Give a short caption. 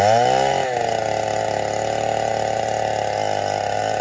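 Chainsaw in a Granberg Alaskan chainsaw mill ripping through an oak round.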